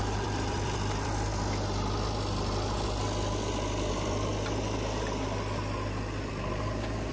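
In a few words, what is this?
diesel engine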